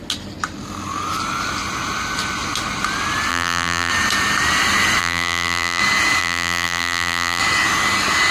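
Portable USB-rechargeable neck fan switched on with button clicks, its small motor starting up with a thin whine that rises in pitch. The whine then steps higher twice, each step with a click, as the speed setting is raised, over a growing rush of air.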